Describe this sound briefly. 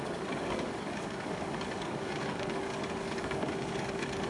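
Electric train running, heard from inside the carriage.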